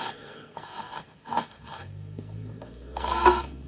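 Hard plastic 1:18-scale toy blast-shield pieces sliding and scraping on a tabletop as they are shifted and set down by hand, in a few short scrapes, the loudest near the end. A low steady hum comes in about halfway.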